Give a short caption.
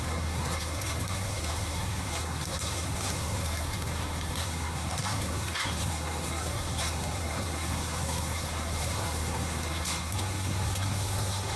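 Engine of a Cormidi C85 tracked dumper with self-loading concrete mixer, running at a steady idle while the mixer drum turns.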